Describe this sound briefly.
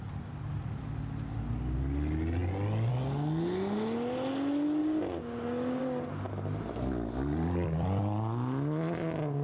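Several performance cars accelerating hard one after another, their engines rising in revs and stepping up through gear changes.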